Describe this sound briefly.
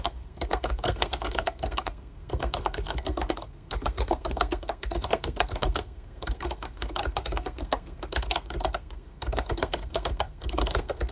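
Typing on a ROYCHE Disney Mickey Mouse retro membrane keyboard with round, typewriter-style keycaps.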